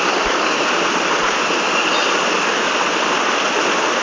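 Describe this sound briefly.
Mountain stream water running steadily.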